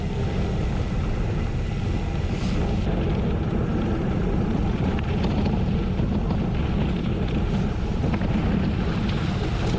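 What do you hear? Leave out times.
Wind buffeting the microphone of a camera riding along on a gravel bike, a steady noise heaviest in the low end.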